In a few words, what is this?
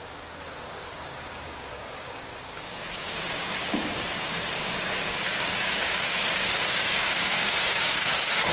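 rushing water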